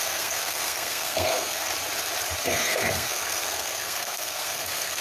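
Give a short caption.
Fish curry boiling in a metal kadai: a steady bubbling hiss of liquid at a hard boil.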